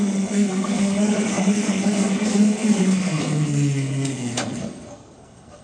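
Electric drive motor of the Miastrada Dragon prototype tractor humming steadily as it moves, its pitch stepping down twice past the middle, then dying away after a sharp click near the end.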